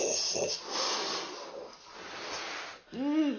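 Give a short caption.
Bubble gum being chewed by two people, with wet mouth sounds and heavy breathing as they work the gum and blow bubbles, broken by a few sudden clicks.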